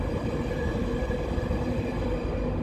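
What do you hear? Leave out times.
LNER passenger train rolling slowly along the platform with a steady hum.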